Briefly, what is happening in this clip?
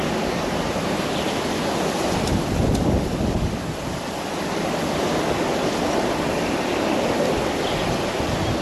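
Wind buffeting the microphone over a steady outdoor hiss.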